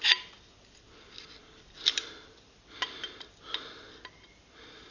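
Hand-adjusted locking pliers clicking and scraping as they are set tighter and worked in the hands: about half a dozen sharp metallic ticks spread over a few seconds.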